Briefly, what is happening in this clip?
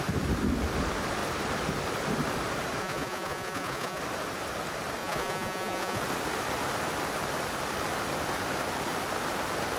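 Heavy rain falling steadily, a dense even hiss.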